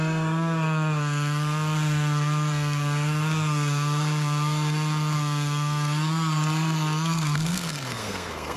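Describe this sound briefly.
Chainsaw idling.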